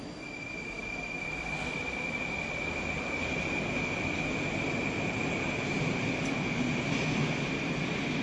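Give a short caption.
Moscow Metro train pulling out of the station and running off down the tunnel.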